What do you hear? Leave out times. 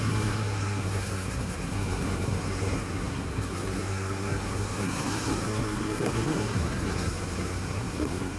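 Motorcycle engines running, a steady low hum under several rises and falls in pitch as the revs change.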